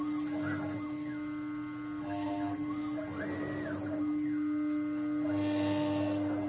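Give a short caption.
Desktop 6090 CNC router engraving: the spindle gives a loud, steady hum throughout. Over it come stepped tones that start, stop and change pitch as the cutting head moves between strokes.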